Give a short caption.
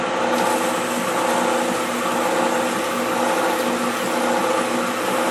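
Lathe running steadily with a motor hum while sandpaper is pressed against an epoxy-coated 3D-printed plastic ear cap spinning on a sanding arbor, giving a continuous rasp.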